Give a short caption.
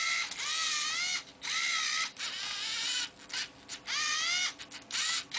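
Lego Mindstorms NXT servo motors and gear trains whirring in a rapid series of short stop-start bursts, each with a wavering whine, as the robot's arms flip, rotate and turn a Rubik's Cube.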